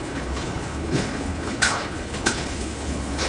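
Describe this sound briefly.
Cookware clinking and knocking in a kitchen, about five sharp metallic knocks spaced irregularly, over a low steady hum.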